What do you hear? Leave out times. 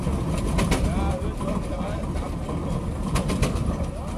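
Steam roller's steam engine running steadily as the roller drives along, with a few sharp clicks.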